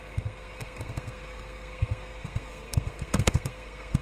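Computer keyboard typing: irregular key clicks, with a quick flurry of keystrokes about three and a half seconds in, over a faint steady hum.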